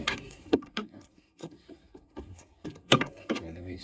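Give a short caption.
A flat-blade screwdriver prising at the plastic retaining lugs of an Ideal Logic combi boiler's condensate sump.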